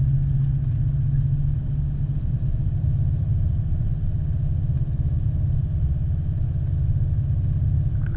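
Toyota Land Cruiser HDJ80's turbo-diesel straight-six running steadily as the 4x4 drives along a sand track, a low, even drone with no revving.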